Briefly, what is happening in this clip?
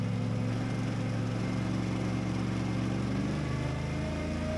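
CFMoto 450MT's parallel-twin engine running in gear on a roller dyno, holding steady revs.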